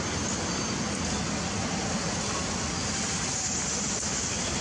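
Steady outdoor background noise with a low rumble, even throughout, with no monkey calls standing out.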